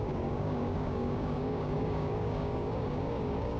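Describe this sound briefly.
Several crate late model race cars running on a dirt track, their small-block V8 engines rising and falling in pitch together as the drivers get on and off the throttle.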